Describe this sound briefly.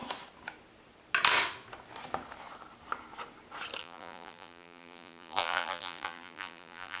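A cardboard trading-card box being handled and slid open by hand, making a series of short scraping and rustling sounds.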